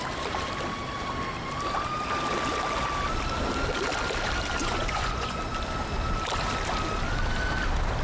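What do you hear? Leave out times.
A large container ship passing slowly: water rushing at the bow wave over a low rumble, with a steady high whine that wavers slightly in pitch and scattered light splashes or knocks.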